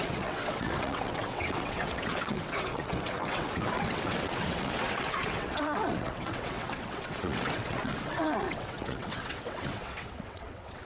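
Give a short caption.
Harbour ambience: a steady wash of water lapping around small moored fishing boats, with many small knocks and clicks.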